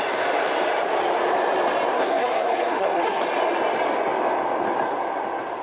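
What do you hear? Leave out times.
Passenger coaches of a train rolling past, their wheels running on the rails.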